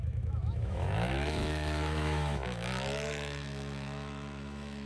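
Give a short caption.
Side-by-side engines running hard.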